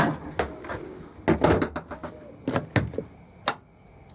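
Shed door being opened and handled: a string of sharp knocks and clicks, loudest at the start and about one and a half seconds in, the last about three and a half seconds in.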